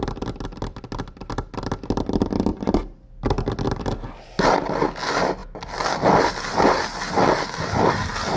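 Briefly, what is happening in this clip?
Long fingernails scratching fast on a textured box.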